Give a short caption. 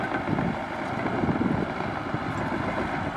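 Cat D3K2 crawler bulldozer's four-cylinder diesel engine running under load as the dozer pushes soil, its sound rising and falling with the work.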